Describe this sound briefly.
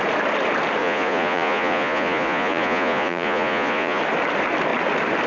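A large crowd of students applauding, dense clapping that holds steady throughout.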